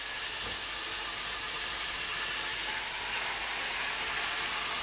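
Chicken fillets sizzling steadily in hot melted butter in a cooking pot.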